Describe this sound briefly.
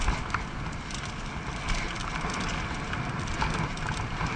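Mountain bike riding over a bumpy dirt-and-grass track: a constant dense rattling and knocking of the bike over the ruts, with a low rumble underneath.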